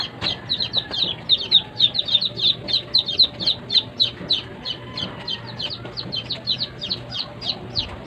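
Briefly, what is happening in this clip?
Chicks peeping.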